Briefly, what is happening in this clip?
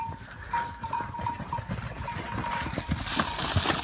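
Cowbell on a cow's neck strap clanking in an uneven rhythm as the cow walks, each clank ringing with the same bright tone.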